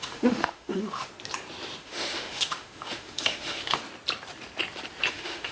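Close-up chewing and eating sounds: irregular wet mouth clicks and smacks as people eat.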